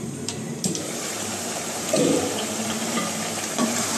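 Gajar ka halwa (grated carrots cooking down with sugar and khoya) sizzling in a kadhai, with three short knocks of cookware about one, two and almost four seconds in.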